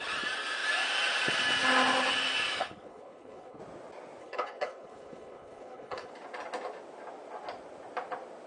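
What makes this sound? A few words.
drill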